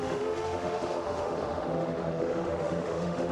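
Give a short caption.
A pack of four speedway motorcycles racing, their 500 cc single-cylinder methanol engines revving up and down in pitch as they go through the bends and straights.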